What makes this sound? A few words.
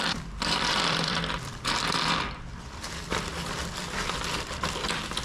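plastic bag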